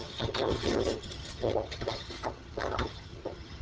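A thin single-layer 3D-printed plastic sheet crinkling and crackling as it is flexed and handled, in short irregular bursts.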